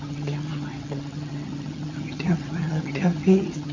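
A woman whispering and cooing softly, with a few short, low murmured sounds in the second half over a steady low hum.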